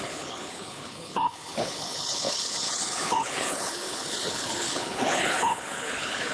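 1:8 scale electric off-road RC buggies racing, their motors whining and sweeping up and down in pitch. Three short high beeps from the lap-timing system come about one and a half, three and five and a half seconds in.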